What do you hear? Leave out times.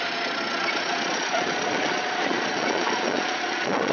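Caterpillar D7 crawler bulldozer working under load pulling a plow: the diesel engine running steadily with the steel tracks clattering, and a steady high whine over it.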